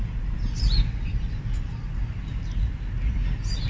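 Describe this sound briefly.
Birds chirping: many short, high, sweeping calls repeated throughout, over a steady low rumble of wind on the microphone.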